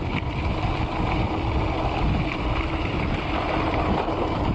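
Steady wind rush on the microphone and the tyre and frame rattle of a Gios FRX mountain bike rolling fast downhill over a rough, potholed dirt road.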